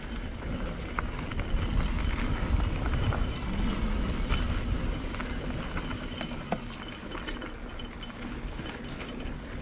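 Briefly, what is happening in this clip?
Cannondale Scalpel full-suspension mountain bike riding a dirt downhill trail: a steady low rumble from the tyres on the ground, with frequent metallic rattles and clicks from the bike throughout.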